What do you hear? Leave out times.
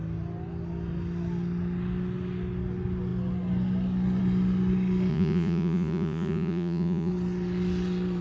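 Dodge Ram pickup's turbocharged Cummins diesel running flat out under load, dragging a pulling sled.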